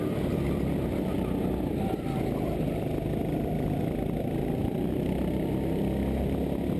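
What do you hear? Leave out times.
Go-kart engine heard from on board while the kart laps, running loud and continuous. Its pitch dips and climbs again several times as the kart slows for corners and accelerates out of them.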